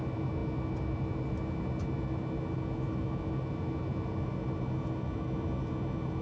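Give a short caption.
Boeing 737 MAX 9 cabin noise heard from a window seat beside its CFM LEAP-1B engine during the climb: a loud, steady jet rush with several constant humming tones, unchanging throughout.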